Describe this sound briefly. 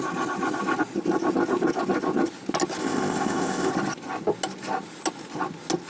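Steel plane blade rubbed back and forth on a wet sharpening stone, a steady gritty rasping stroke after stroke.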